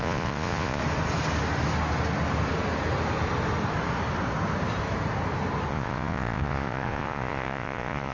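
Steady rushing noise of outdoor traffic with a low hum underneath and one sharp click about six and a half seconds in. It cuts off suddenly just before the end.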